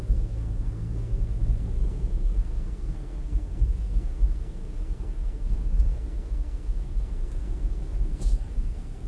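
Car driving: a steady low rumble of engine and road noise, with a few faint ticks in the second half.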